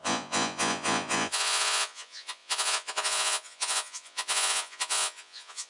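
Ball-peen hammer forging a red-hot leaf-spring steel blade on a steel block anvil. About five duller blows come first, then a fast run of ringing strikes at about four or five a second, broken by short pauses.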